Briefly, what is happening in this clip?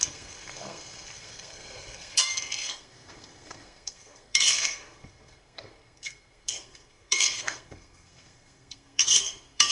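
A spatula stirring vegetables in a cast-iron pan, with a faint frying sizzle.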